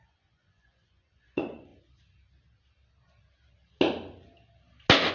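A coconut struck hard against a hard surface three times: three sharp cracks, the second and third close together and loudest.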